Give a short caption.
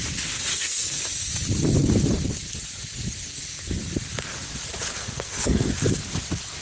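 Gusty wind rumbling on the microphone, with light rustling.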